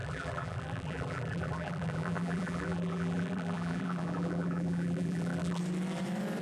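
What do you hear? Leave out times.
Several jokkis folk-race cars racing on a gravel track, their engines revving up and down through the gears, the pitch repeatedly rising and falling.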